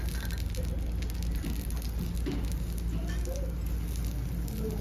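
Small wood fire under a miniature clay stove crackling with many faint, sharp pops, while a small spoon stirs drumstick leaves in the clay pot.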